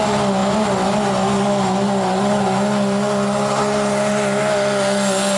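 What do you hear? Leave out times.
Turbocharged diesel pickup pulling a sled at full throttle.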